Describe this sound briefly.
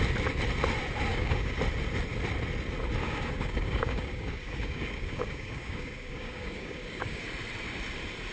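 Force 7 gale wind and breaking seas rushing around a small sailboat's stern as it runs downwind, with a few sharp ticks scattered through.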